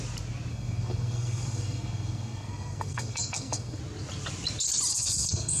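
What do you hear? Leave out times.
Infant macaque squealing as its mother grabs and pulls it: a few short shrill squeaks.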